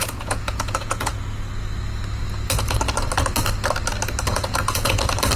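Typing on a computer keyboard: quick runs of key clicks, pausing for about a second near the middle before resuming at a fast pace.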